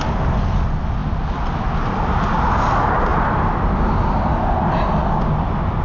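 Wind buffeting the microphone of an action camera on a moving bicycle: a steady, rumbling rush with no engine note.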